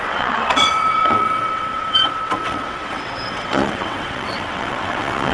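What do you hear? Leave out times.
Vintage electric tram heard from inside, pulling away and running along the track.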